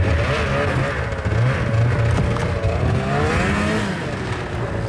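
Snowmobile engine revving, its pitch rising and falling as the throttle is worked, while the sled is stuck on a snowbank.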